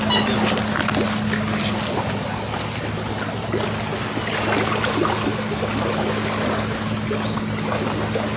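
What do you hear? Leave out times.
Quayside outdoor ambience: light water lapping and small scattered clicks.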